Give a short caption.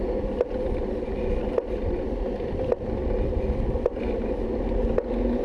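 Bicycle rolling on asphalt, heard through a GoPro's housing.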